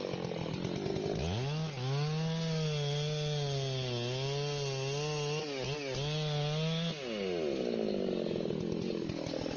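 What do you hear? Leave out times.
Large two-stroke chainsaw running at full revs, cutting through trembesi (rain tree) wood; its engine pitch dips and climbs back several times as the load in the cut changes.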